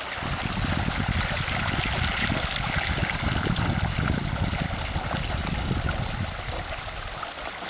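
Gusting wind buffeting the microphone over the wash and lapping of choppy water.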